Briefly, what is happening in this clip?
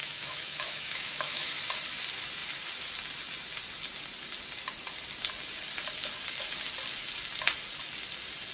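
Sliced onion, bell peppers and zucchini sizzling in a frying pan as they are stir-fried and turned with wooden chopsticks, with occasional light clicks of the chopsticks on the pan.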